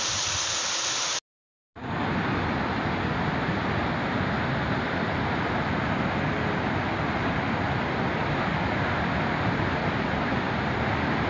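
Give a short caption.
Steady rushing noise of rain and running water.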